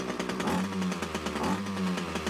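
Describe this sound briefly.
Titan two-stroke strimmer engine running steadily at idle on its first start after winter storage.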